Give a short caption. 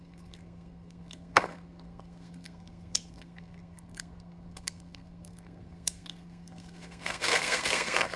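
Close-miked eating sounds: chewing and biting on Raising Cane's fried chicken tenders, with scattered sharp clicks and crunches.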